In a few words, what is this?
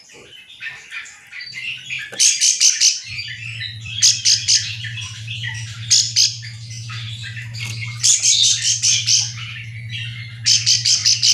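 prinia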